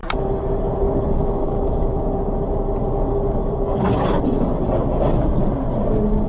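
A car's engine and road noise running as a steady rumble with a held tone, after a sharp cut just under half a second in. A brief louder noisy burst comes a little past the middle.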